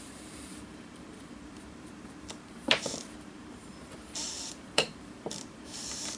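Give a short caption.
Handling noises as a leather welt strip and its dye bottle are worked with: a few sharp knocks.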